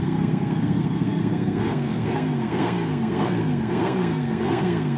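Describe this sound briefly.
Ducati-based 860cc bevel-drive twin engine of a 1978 NCR TT-1 race bike, running on its stand and being revved over and over, the pitch rising and falling with each throttle blip.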